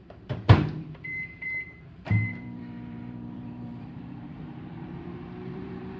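Hamilton Beach microwave oven: the door shuts with a sharp clack, three short keypad beeps follow, and on the last beep the oven starts and runs with a steady hum, heating a bowl of marshmallows.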